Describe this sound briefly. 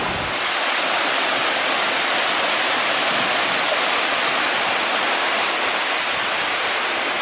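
Steady rush of falling water from the creek's waterfall cascades.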